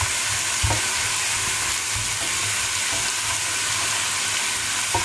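Food frying in hot cooking oil: a steady sizzle, with one faint tap about a second in.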